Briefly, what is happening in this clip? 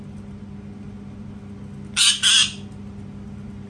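Indian ringneck parakeet screaming.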